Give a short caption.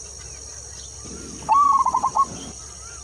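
Zebra dove (perkutut) cooing.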